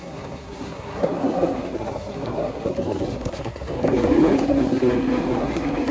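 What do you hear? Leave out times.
Snowboard sliding over packed snow.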